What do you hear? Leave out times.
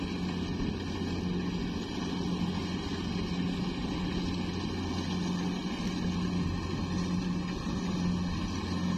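Kubota DC-70 Plus combine harvester running steadily under load while cutting rice, its diesel engine and machinery giving a constant low hum.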